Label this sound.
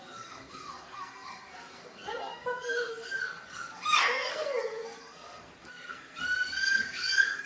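puppy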